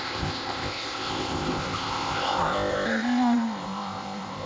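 Jet-drive outboard motor running at planing speed, pushing a RIB loaded to about 600 kg, with wind and water rushing past. The engine note drops noticeably about three and a half seconds in.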